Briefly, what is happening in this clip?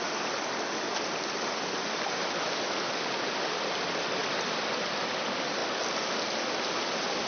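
Shallow stream running over rocks, a steady, even sound of moving water.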